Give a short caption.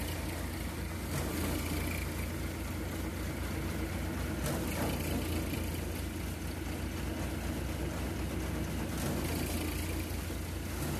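Tractor-driven Dashmesh paddy thresher running steadily: a low engine drone with the threshing drum whirring.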